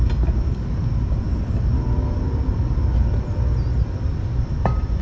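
Propane melting furnace burner running with a steady low rumble. Nearly five seconds in, steel tongs give one sharp metallic clink against the crucible as it is set down.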